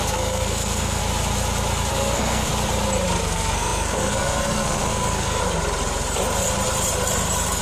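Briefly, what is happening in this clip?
Farm tractor's diesel engine running steadily under load as it hauls a heavy load of sugarcane, its pitch wavering slightly.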